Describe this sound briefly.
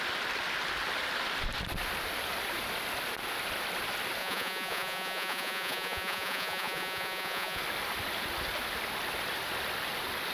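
Shallow river running over rocks, a steady rush of water.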